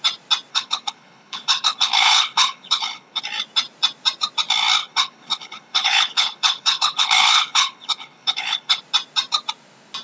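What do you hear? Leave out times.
Bird calls.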